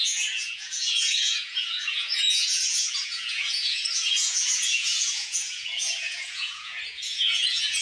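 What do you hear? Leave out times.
A colony of budgerigars chirping and chattering continuously, many birds' calls overlapping without a break.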